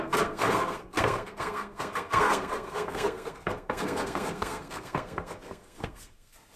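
Suburban NT-16se RV furnace being wiggled and slid out of its cabinet: irregular scraping and knocking of the unit against its housing, quieter near the end.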